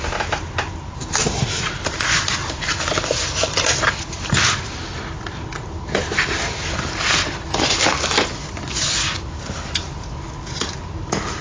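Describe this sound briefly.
Paper sticker sheets being handled and stickers peeled from their backing: irregular crinkling and tearing rustles of paper.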